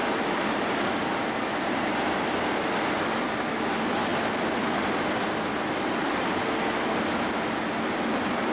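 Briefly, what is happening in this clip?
Steady, loud machinery drone from a tunnel construction pit, an even rumble with a constant low hum running through it.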